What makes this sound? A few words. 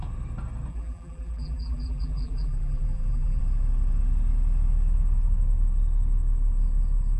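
rumble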